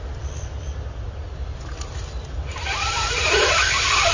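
Breath blowing into a smouldering bundle of dry grass tinder to coax the ember into flame: a long steady rushing hiss starting a little under three seconds in, after a few faint crackles of the dry grass being handled.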